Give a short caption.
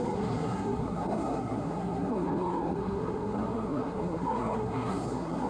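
Electric train running steadily, heard from inside the carriage: a continuous rumble of wheels on the rails, with brief, faint high wheel squeals here and there.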